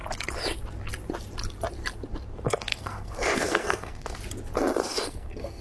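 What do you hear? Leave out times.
Close-miked biting and chewing of a large Chinese blood sausage (xuechang) in a stuffed pork casing, in quick irregular mouthfuls throughout, over a steady low hum.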